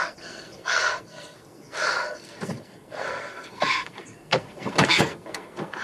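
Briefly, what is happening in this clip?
A run of short knocks, clicks and clatters, as of objects being handled.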